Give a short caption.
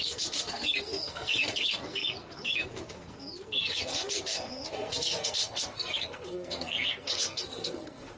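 A group of lovebirds chirping with many short, high squeaks throughout.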